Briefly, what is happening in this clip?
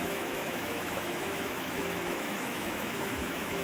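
Shallow mountain stream rushing over rocks in a fast riffle: a steady, even rush of water.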